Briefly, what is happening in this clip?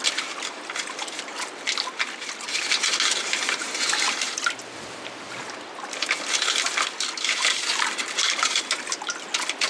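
Sound-designed water trickling and sloshing gently.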